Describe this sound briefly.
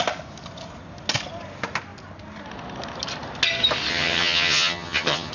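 Stunt scooters' wheels rolling on concrete.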